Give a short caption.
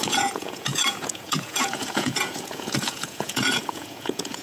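Metal digging tool striking and prying among loose stones, with rocks clinking and knocking against each other in irregular strikes.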